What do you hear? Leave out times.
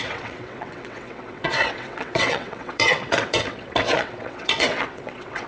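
A cooking utensil scraping and knocking against a metal wok as a thick, saucy stew is stirred and tossed.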